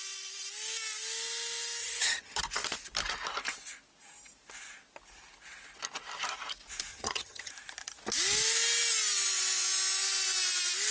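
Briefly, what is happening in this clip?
Angle grinder with a sanding disc sanding a cast aluminium handle.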